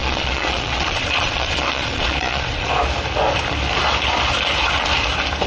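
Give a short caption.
Jaggery syrup and grated coconut bubbling and sizzling in a nonstick frying pan while a wooden spatula stirs and scrapes it, cooking off the last of the water.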